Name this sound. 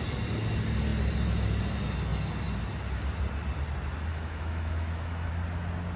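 passenger train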